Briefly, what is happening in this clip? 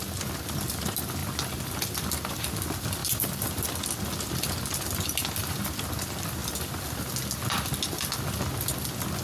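Open wood fire crackling under a pot, with scattered sharp pops.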